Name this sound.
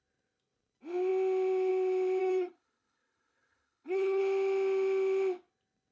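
whistle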